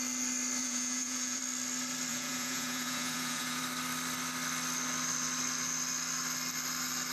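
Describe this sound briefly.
Automatic CNC wood lathe.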